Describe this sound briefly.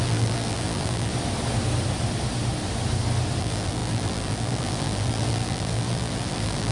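Steady low drone of a ferry's engines under the rush of churning wake water and wind, starting and cutting off abruptly.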